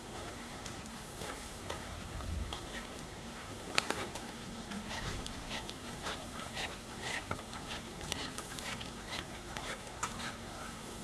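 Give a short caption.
A dog licking food crumbs off a towel: a long run of irregular wet smacks and tongue clicks over a faint steady hum.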